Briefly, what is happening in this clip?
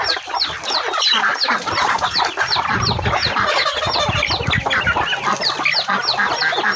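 Farmyard chickens clucking and white domestic geese honking together, a dense, continuous chatter of short calls.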